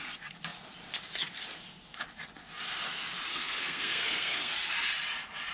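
A balsa scrap rubbing along resin-wetted carbon fiber in a foam wing's spar slot as it presses the fiber down: two long scraping strokes, with a few light clicks between them.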